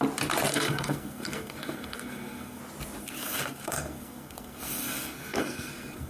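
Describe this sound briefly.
Small metal hand tools and test clips handled on a workbench.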